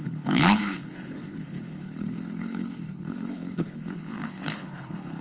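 Motocross dirt bike engine running on the track, its pitch rising and falling as the rider works the throttle through the turns, with a sharp rev about half a second in.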